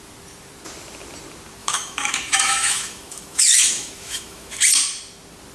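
Seatpost shim being slid by hand onto a Promax seatpost: a stretch of scraping, then two loud, short scraping squeaks about a second apart.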